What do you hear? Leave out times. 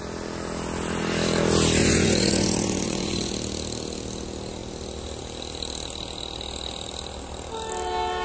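A distant diesel locomotive horn.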